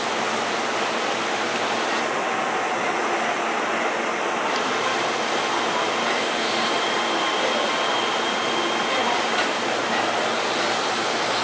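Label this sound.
train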